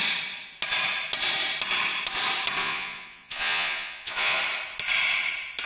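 Hammer blows, about ten in a row at roughly half-second to one-second intervals, each ringing briefly. They are struck while driving the tyre levers to work the bead of a large 18.4-26 tractor tyre off its rim.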